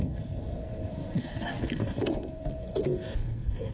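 Handling knocks and clicks against an aluminium jon boat, with one sharp knock about one and a half seconds in, over a faint steady whine that stops about three seconds in.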